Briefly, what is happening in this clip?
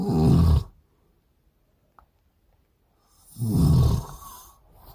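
A man snoring in his sleep inside a truck cab, picked up by a phone's microphone.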